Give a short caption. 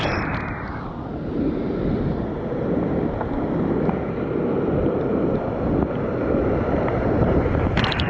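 Loud, steady rush of churning whitewater rapids heard from the cockpit of a whitewater kayak, with water and spray buffeting the camera microphone.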